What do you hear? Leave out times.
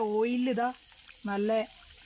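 Hot oil bubbling and sizzling in a steel kadai with pieces of chewing gum frying in it, a steady hiss throughout. A voice comes in over it in three short phrases.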